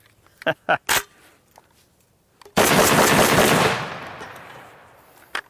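A Fostech Origin 12 semi-automatic 12-gauge shotgun firing a fast string of shots from the hip, the reports running together for about a second and then echoing away. Before that come a few sharp clicks of the gun being handled.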